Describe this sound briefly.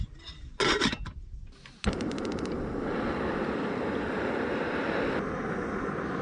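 A few metal knocks from the cooking pot.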